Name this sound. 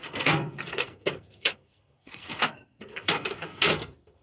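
tool chest drawer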